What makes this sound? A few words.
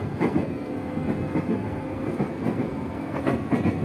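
train motor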